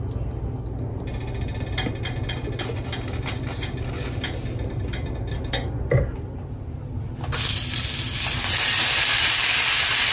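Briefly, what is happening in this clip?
Raw chicken pieces sizzling loudly in a hot frying pan, with a spatula scraping and stirring them.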